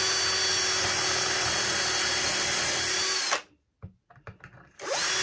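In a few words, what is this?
cordless drill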